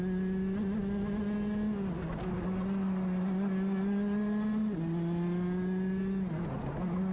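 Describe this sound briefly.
Onboard sound of a Rotax DD2 125cc two-stroke kart engine at racing speed. Its note climbs steadily under acceleration and drops sharply several times where it lifts off or shifts for corners.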